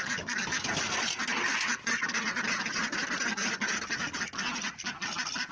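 A flock of ducks, a mallard-type drake among them, quacking together in a loud, continuous din of many overlapping calls.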